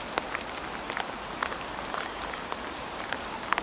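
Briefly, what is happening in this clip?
Rain pattering steadily: irregular sharp drops over a soft, constant hiss.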